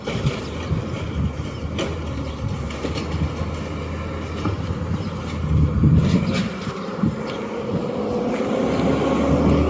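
Garbage truck's engine running steadily, with scattered clicks and knocks, growing louder over the last few seconds.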